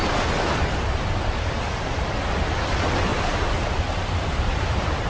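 Steady rushing noise of ocean surf, even throughout, cutting off abruptly just before the end.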